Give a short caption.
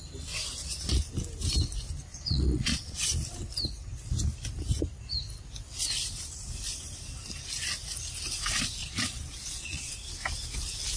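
Leaves and branches rustling and snapping as macaques move through a tree, with scattered short high chirps and a low steady rumble underneath.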